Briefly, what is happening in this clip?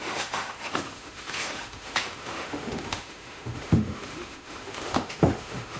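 Plastic bubble wrap rustling and crinkling in irregular crackles as it is pulled off a wrapped present, with a few sharper cracks.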